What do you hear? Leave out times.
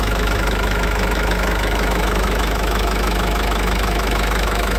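Hyundai Mighty truck's CRDi diesel engine idling steadily, heard close up with the cab tilted forward.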